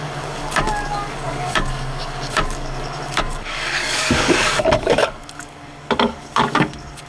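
Knife chopping through banana onto a wooden cutting board, four cuts about a second apart, then the blade scraping the slices across the board, over a steady low hum. In the last seconds, a few knocks and rustles as a small paper milk carton is handled.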